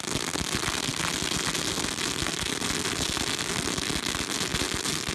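A string of firecrackers going off on the ground in a rapid, unbroken volley of sharp cracks.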